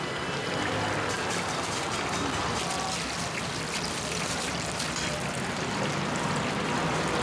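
Oil sizzling and crackling steadily in a deep fryer, with faint market chatter under it.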